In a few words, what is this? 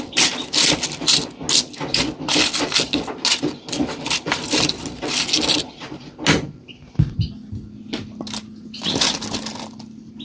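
pouring water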